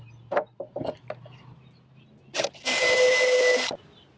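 A few handling knocks and clicks, then about three seconds in a power drill runs for about a second and cuts off suddenly, drilling the stop-pin hole through the plastic (UHMW) mainsail track.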